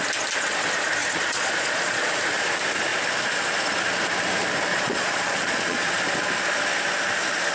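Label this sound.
vehicle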